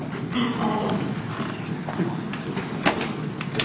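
Lecture-hall room noise while students work on an exercise: a faint murmur and rustling, with a brief faint voice about half a second in. Two sharp clicks or knocks, about three seconds in and near the end, are the loudest sounds.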